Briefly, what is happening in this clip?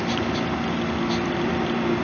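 Freight train of tank wagons rolling past close by, its wheels clattering over the rail joints.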